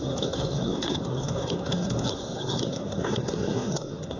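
Cardboard retail box being torn open by hand, with scattered crackling and crinkling of paper and packaging, over a steady low rumble of the car's cabin.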